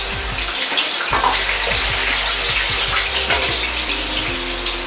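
Taro pieces deep-frying in medium-hot oil in a wok: a loud, steady bubbling hiss full of fine crackles.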